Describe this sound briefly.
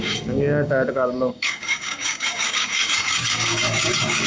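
A knife being sharpened with fast, steady rasping strokes.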